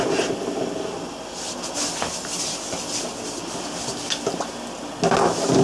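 Knife slicing and scraping through a slab of raw pork fat on a wooden cutting board, soft and wet. About five seconds in, a sharp knock on the board as the slab is lifted and moved, followed by brief rustling handling.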